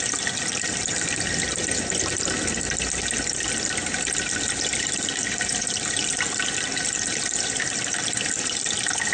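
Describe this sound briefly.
Aquarium water bubbling and trickling steadily, with many small splashes and pops.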